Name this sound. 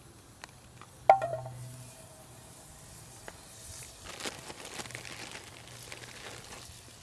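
frying pan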